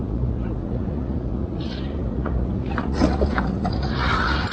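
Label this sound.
fishing reel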